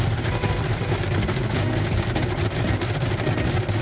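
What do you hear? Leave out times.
Automatic car wash heard from inside the car: a steady low rumble of the wash machinery, with water spraying and pattering on the windshield and roof as the cloth brushes work the car.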